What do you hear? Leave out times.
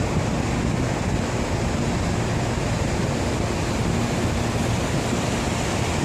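CAF-built CPTM series 7000 electric multiple unit rolling slowly past at close range: a steady rolling noise of wheels on rail, with a low hum that comes and goes.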